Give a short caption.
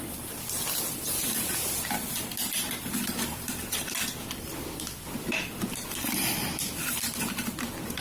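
Plastic ink dampers and their silicone ink tubes being handled and pressed onto an inkjet printer's print head.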